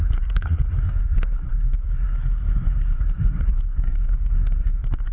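Enduro motorcycle engine running under way, its note stepping up and down in pitch a few times, under heavy wind buffeting on the microphone. Scattered light clicks sound throughout.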